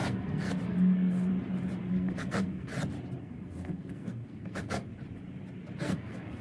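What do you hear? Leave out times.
Needle and twine being drawn through the edge of a wool carpet during hand-sewing: scattered short scratchy rasps as the cord is pulled through the weave.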